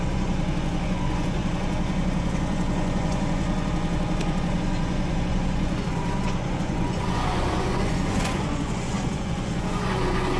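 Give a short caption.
Tractor engine running steadily.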